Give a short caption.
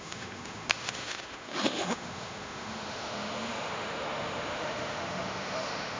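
Road traffic passing close by.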